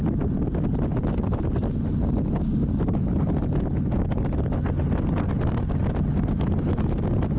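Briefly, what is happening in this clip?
Motorcycle engine running steadily under way, heard from on board, with wind buffeting the microphone.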